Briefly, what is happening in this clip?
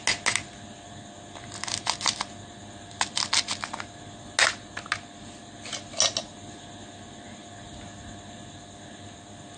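Hollow plastic toy fruit and vegetable pieces clicking and knocking against each other as they are handled, in sharp separate clicks, some coming in quick runs of three or four.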